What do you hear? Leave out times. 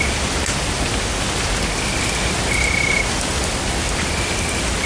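Night camping ambience.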